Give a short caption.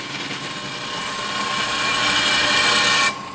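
Cincinnati 1808G power shear running under power.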